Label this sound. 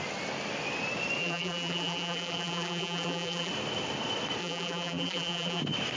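aircraft engine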